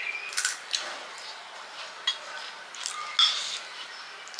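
Panipuri being eaten and handled: a scattering of sharp, crisp cracks and clicks, the loudest about three seconds in.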